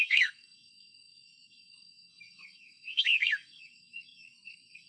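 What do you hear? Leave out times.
Red-whiskered bulbul singing.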